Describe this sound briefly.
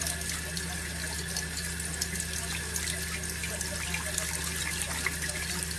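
Kitchen tap running in a steady stream, splashing into cupped hands and a stainless-steel sink while a budgerigar bathes under it, with a steady low hum underneath.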